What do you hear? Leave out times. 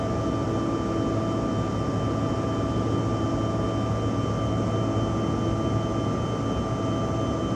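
Steady cabin noise of a jet airliner climbing after takeoff, heard from inside the cabin: an even engine and airflow drone with a low hum and several steady whining tones above it.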